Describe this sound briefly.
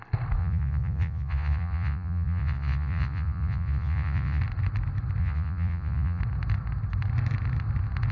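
Roller-ski wheels rolling over coarse asphalt, picked up through a camera mounted on the ski: a loud, steady rumble with scattered small clicks.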